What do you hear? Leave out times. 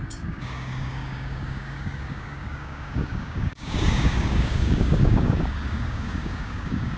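Outdoor street ambience: wind buffeting the microphone over a low traffic rumble.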